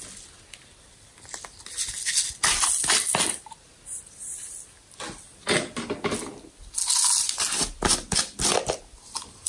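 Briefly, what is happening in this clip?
Hands handling and opening small plastic containers: squeezing a soft plastic bottle and working the lids, giving irregular bursts of crinkly rustling and clicks with quiet gaps between.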